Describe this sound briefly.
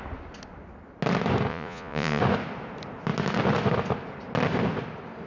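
Daytime aerial fireworks.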